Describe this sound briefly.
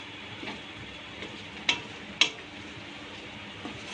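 Tomato-and-spice masala sizzling in a metal kadhai, with a little water just added.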